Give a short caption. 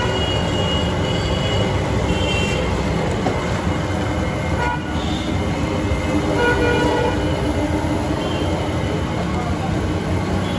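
Thick stream of hot masala milk gushing from a boiler's tap into a steel bucket, a steady loud pouring and splashing noise with short high tones coming and going over it.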